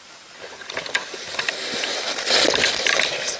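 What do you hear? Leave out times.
Footsteps crunching through snow with clothing rustling.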